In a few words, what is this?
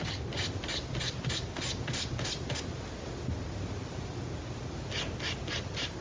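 paintbrush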